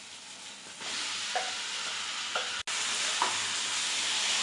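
Marinated chicken pieces hitting hot oil with fried onion and tomato, the sizzling jumping up about a second in and growing. A wooden spatula stirs the chicken while it fries. The sound cuts out for an instant near the middle.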